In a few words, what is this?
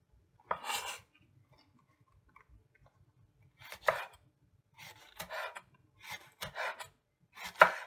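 knife chopping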